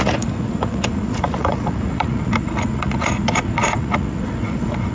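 Metal coax cable connectors clicking and scraping as a connector is handled and threaded onto a lightning arrestor port: a scattered string of light sharp clicks, thinning out after about four seconds.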